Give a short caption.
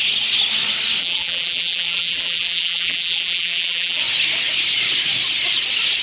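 Many small birds chirping at once in a dense, steady chorus of high, overlapping chirps.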